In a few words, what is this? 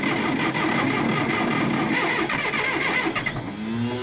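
tractor engine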